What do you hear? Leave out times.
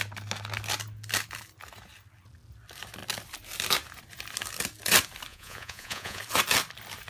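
Plastic mailing bag being torn open and crumpled by hand: an irregular run of sharp crinkles and rips.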